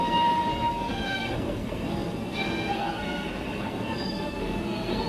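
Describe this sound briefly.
Freight train of covered hopper cars rolling past: a steady rumble of wheels on rail, with high-pitched wheel squeal that comes and goes.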